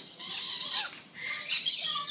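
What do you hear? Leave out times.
A flock of lories screeching and squawking, harsh shrill calls coming in repeated bursts with several birds calling over one another.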